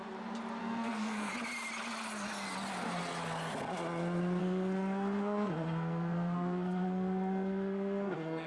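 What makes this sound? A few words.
rally car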